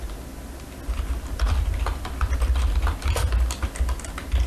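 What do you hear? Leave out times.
Typing on a computer keyboard: irregular runs of quick key clicks, with short pauses between bursts.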